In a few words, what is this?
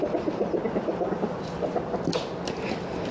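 chicken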